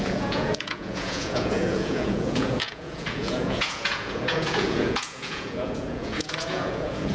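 Indistinct background talk, with a few sharp clicks as the carrom striker hits the coins on the board.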